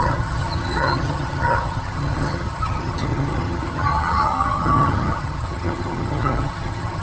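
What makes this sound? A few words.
cow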